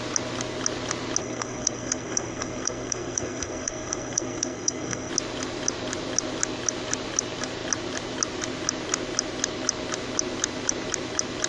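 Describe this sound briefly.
Clock ticking in a fast, even rhythm over a faint steady hum.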